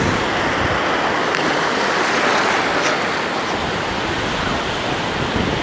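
Ocean surf: a big breaking wave's whitewater rushing up the beach, a steady rush of noise that swells slightly around the middle. A brief click comes about one and a half seconds in.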